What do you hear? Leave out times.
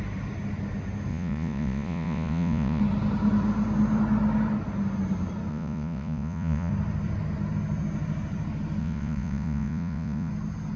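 An engine passing by.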